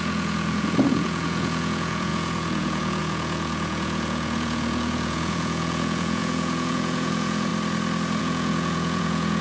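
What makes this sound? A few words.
street sweeper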